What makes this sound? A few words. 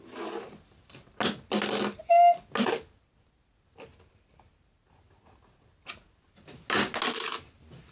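clattering objects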